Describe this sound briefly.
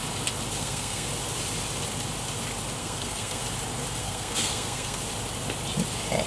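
Steady hiss from a closed Landmann gas grill, its burners running and food sizzling under the lid.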